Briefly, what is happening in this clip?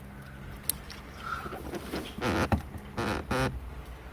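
Crimping pliers and plastic heat-shrink butt connectors handled and squeezed onto wires in a harness splice.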